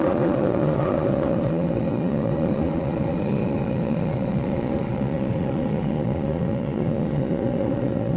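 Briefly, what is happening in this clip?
Singapore MRT train running through a tunnel, heard from inside the carriage: a steady rumble with a constant hum.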